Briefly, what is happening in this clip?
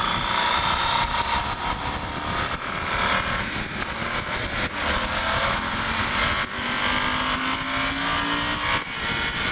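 Yamaha Super Ténéré 1200's parallel-twin engine running under way, heard on board over a steady rush of air.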